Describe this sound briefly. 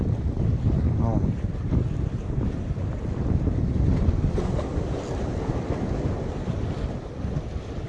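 Wind buffeting the microphone over sea waves washing and splashing against the concrete blocks of a breakwater, steady throughout.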